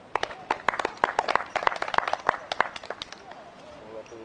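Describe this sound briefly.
A small group clapping.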